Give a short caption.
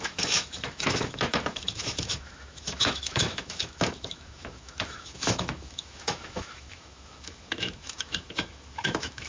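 Hands assembling a moped engine: aluminium crankcase, piston and cylinder parts handled and fitted, with irregular metal clicks, knocks and clatter and the rustle of work gloves.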